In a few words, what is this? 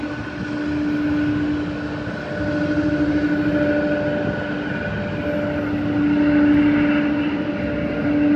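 aircraft engine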